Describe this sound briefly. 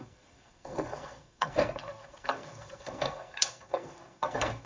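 A wooden spatula stirs almonds, cashews and walnuts being roasted on low heat in a non-stick frying pan. The nuts make an irregular scraping and rattling, with a few sharp clicks as they knock against the pan.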